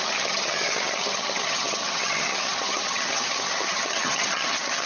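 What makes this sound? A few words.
frying food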